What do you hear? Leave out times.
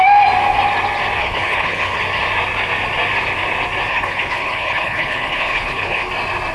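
A steam whistle played through a model locomotive's sound module.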